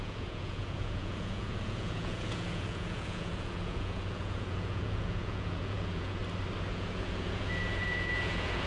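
City street traffic noise: a steady low engine hum under the rush of passing cars, growing a little louder near the end, with one short high beep about seven and a half seconds in.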